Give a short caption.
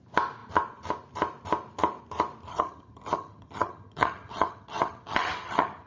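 Kitchen knife chopping on a cutting board.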